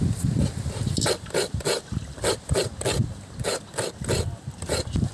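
Rhythmic hand strokes of food preparation, about three a second, from about a second in until shortly before the end.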